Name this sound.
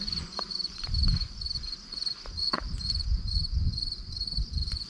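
cricket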